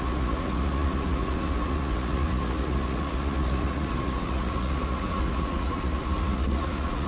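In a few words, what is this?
machine hum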